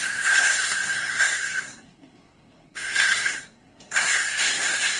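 Aerosol can of shaving foam spraying into a bowl: a hiss of about two seconds, a short burst about three seconds in, then another long hiss near the end.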